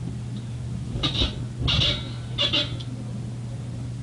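Bedsprings squeaking with soft thumps as someone bounces on a bed: three short squeaks about two-thirds of a second apart, the middle one loudest.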